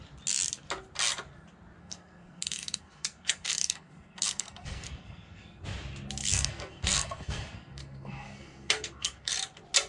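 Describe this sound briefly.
Hand ratchet with a screwdriver-style handle, on an extension and socket, clicking in short bursts with pauses between them as oil pan bolts are snugged down lightly, about 5 ft-lb, one bolt after another.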